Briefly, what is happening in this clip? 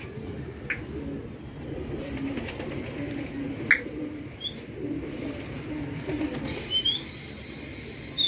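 Domestic pigeons cooing in low, wavering notes, with two sharp clicks.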